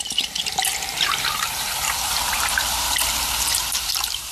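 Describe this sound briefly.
Two short knocks of ice against a glass.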